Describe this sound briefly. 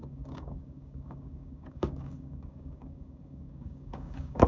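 A small paper notebook being handled by hand: soft taps and clicks of the cover and pages.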